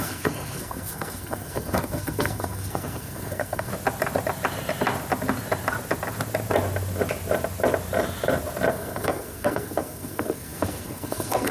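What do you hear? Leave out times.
Phillips screws being turned by hand with a screwdriver into a motorcycle fairing's windshield mounts: faint, irregular small clicks and light taps of metal on plastic.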